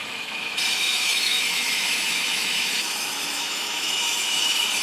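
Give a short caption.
Craftsman table saw spinning up with a rising whine.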